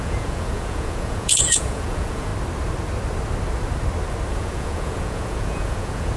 Im Dornbuschwald, Insel Hiddensee, Deutschland - Nightingale and blackbirds
Nightingale and blackbirds at Dornbusch Hiddensee
recorded with Olympus L11